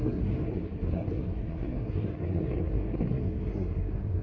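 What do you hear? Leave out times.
R160 subway car running along the track, heard from inside the car: a steady rumble of wheels on rail.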